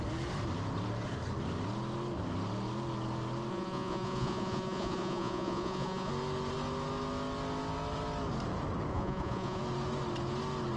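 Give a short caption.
Dirt-track race car's V8 engine heard from inside the cockpit at racing speed. Its pitch climbs steadily.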